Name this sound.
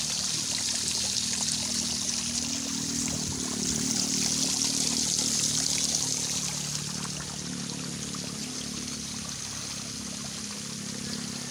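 running water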